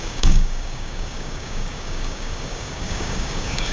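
Steady background hiss with a single sharp knock about half a second in.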